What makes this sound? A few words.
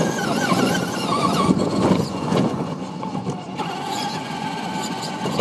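RC car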